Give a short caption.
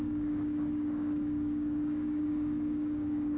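Electric pusher motor and propeller of a Ranger2400 RC plane, heard from the onboard camera in cruise: a loud, steady drone with wind rush underneath.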